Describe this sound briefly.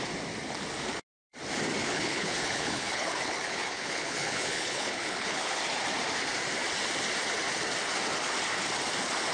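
Small sea waves breaking and washing over a pebble beach.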